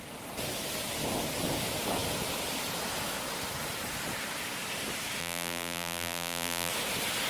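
A steady rushing noise that grows louder about half a second in, then holds.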